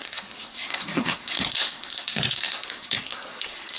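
A stack of trading cards handled and flicked through by hand, then set down: a string of light clicks and rustles.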